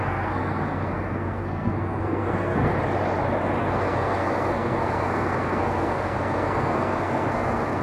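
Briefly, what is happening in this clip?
Heavy diesel truck engines running steadily, a constant low drone, as the trucks' hydraulic knuckle-boom cranes are worked.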